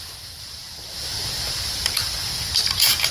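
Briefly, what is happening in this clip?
Sharp mechanical clicks and clacks in several short clusters.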